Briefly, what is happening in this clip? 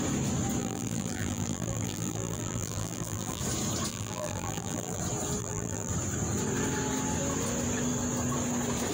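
Water from a garden hose spattering onto the leaves of a tall potted plant, a faint, fairly steady patter.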